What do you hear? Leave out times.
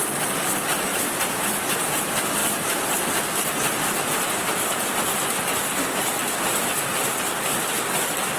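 Matchbox filling and packing machinery running: a steady, rapid mechanical clatter with a high hiss, unchanging throughout.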